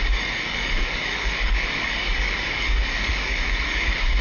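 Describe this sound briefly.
Steady rush of an underground stream flowing through a limestone cave, with irregular low bumps from the handheld microphone.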